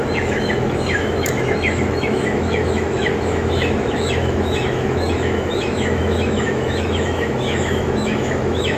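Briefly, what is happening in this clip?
A dense, continuous chorus of short high peeps from a flock of broiler chickens in a closed-house barn, over a steady low hum of running equipment.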